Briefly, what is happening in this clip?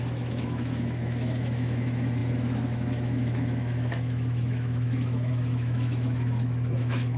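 Indoor store ambience: a steady low electrical hum.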